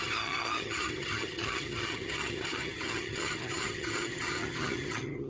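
Babyliss Lasting Waves motorised hair styler running as it draws a section of hair in: a brief whine, then a quiet, even ratcheting rattle of about four clicks a second. It stops with a click about five seconds in.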